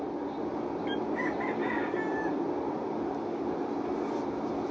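A steady noise with a low hum runs throughout and stops suddenly at the end. A rooster crows faintly about half a second in.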